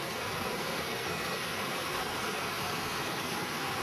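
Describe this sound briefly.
Large waterfall, a steady rush of falling and churning water.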